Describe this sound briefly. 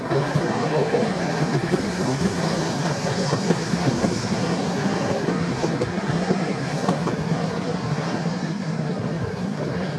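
Passenger train of coaches running past on the main line, its wheels clattering over rail joints.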